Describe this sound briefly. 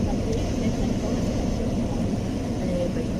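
Steady low rumble of car cabin noise, engine and road, inside a car. A muffled voice is faintly mixed in under it.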